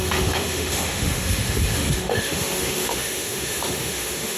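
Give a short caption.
Food sizzling and frying in a hot wok while a metal spatula stirs, scrapes and knocks against the pan, with scattered sharp clanks throughout over a steady noise.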